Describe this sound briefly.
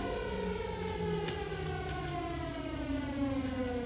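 Seibu 6000 series train's Hitachi GTO-thyristor VVVF inverter and traction motors whining in a stack of tones that fall steadily in pitch as the train slows, over a low running rumble with a few faint clicks.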